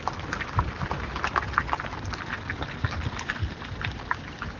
Sound effects > Vehicles
slow moving car wintertyres2
Car with studded tyres moving at idle speed on a paved parking lot. Recorded in an urban setting on a parking lot in near-zero temperature, using the default device microphone of a Samsung Galaxy S20+.
car, asphalt